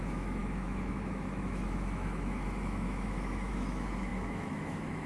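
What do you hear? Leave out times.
Diesel engine of a JCB 3DX backhoe loader, a Kirloskar build, running steadily under load as the backhoe digs.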